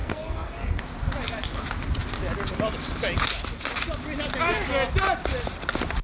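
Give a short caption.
Voices of street hockey players and onlookers calling and shouting across the rink.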